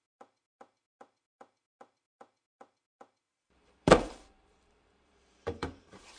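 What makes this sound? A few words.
box thump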